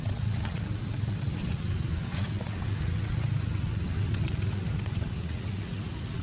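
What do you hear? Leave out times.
A continuous high-pitched chorus of insects buzzing.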